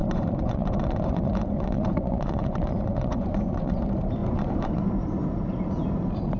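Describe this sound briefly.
Steady wind rushing over the microphone of a moving bicycle, with the low rumble of the tyres rolling on the trail underneath.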